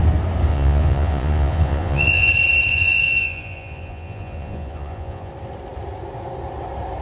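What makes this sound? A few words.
locomotive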